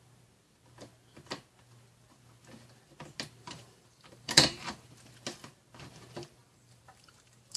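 Slime being worked by hand: scattered soft sticky clicks and squelches, the loudest about halfway through, over a faint steady hum.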